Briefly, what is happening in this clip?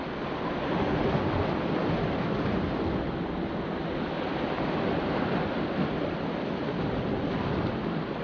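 Sea waves breaking and washing over shoreline rocks: a steady surf noise without a break.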